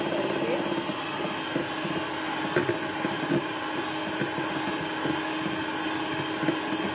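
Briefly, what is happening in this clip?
Electric hand mixer running steadily, its twin beaters whisking eggs into a froth in a plastic bowl, with a constant whine. Now and then the beaters click against the side of the bowl.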